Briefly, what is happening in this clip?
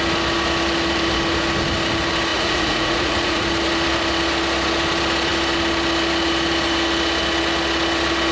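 Firewood processor's engine running steadily.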